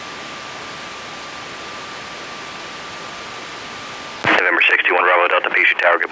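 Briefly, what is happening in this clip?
Aircraft headset intercom audio: a steady hiss with a faint high whine.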